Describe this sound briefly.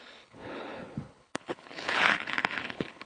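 Handling and movement noise from a handheld camera being carried around a car.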